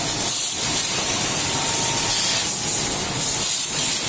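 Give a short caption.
Egg tray pulp-molding machine running.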